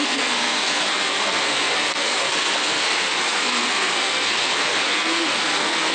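Storm rain pouring steadily onto a flooded street, a constant even hiss of drops hitting standing water.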